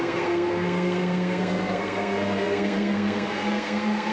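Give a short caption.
Electric multiple unit pulling out along the platform. Its traction motors give a whine in several tones that rise steadily in pitch as it gathers speed, over the rumble of wheels on rail.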